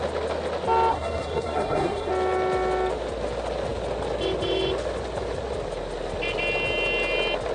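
Vehicle horn honking in short toots of several different pitches, about six in all, the longest about a second long, over a steady noisy background.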